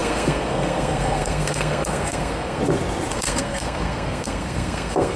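Knitting needles clicking softly as stitches are worked, a few scattered faint clicks with the sharpest about three and a half seconds in and just after five seconds.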